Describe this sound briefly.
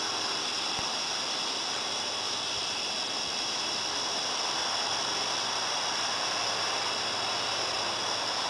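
Crickets chirping in a steady, unbroken chorus of high trills, over an even background hiss.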